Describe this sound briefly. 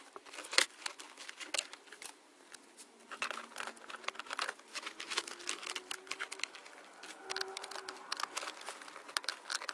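Hands feeding wiring through a gap in the plastic centre-console trim of a car, with many irregular sharp clicks, rustling and plastic creaks as cables and trim are handled.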